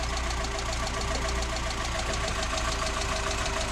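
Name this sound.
car engine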